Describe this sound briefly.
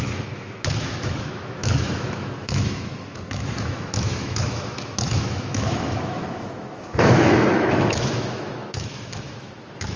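Basketball dribbled over and over on a sports-hall floor, each bounce a sharp smack that echoes around the large hall.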